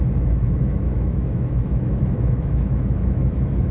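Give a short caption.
Car driving steadily, with continuous low road and engine rumble heard from inside the cabin.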